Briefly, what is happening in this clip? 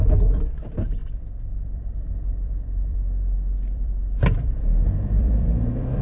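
Inside-cabin sound of a 2.8-litre turbo-diesel four-cylinder under hard acceleration through a six-speed automatic: the engine note rises in pitch and steps down at each gear change.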